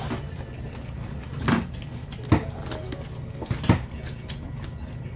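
A person slurping ramen noodles from a bowl: a short hissing slurp at the start, then three sharp clicks spaced roughly a second apart while eating.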